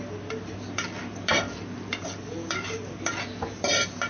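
A metal spoon scraping and clinking against a steel bowl as ground boiled bottle gourd paste is scraped out into yogurt, with wet squelching of the paste. The strokes are short and irregular, about eight of them, coming faster in the last second.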